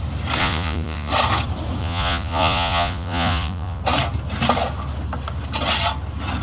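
Steel shovels scraping and scooping wet mud off a landing craft's steel ramp, in repeated irregular strokes about once or twice a second, over the steady low hum of the vessel's engine.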